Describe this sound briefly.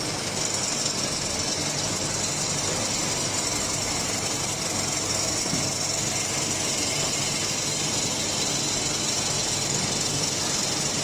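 Metal-shavings briquetting line running: steady, dense mechanical noise from the chip conveyor and hydraulic briquetting press machinery.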